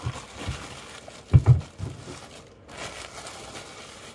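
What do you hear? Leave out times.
Thin plastic bag crinkling as it is pulled off a car battery charger.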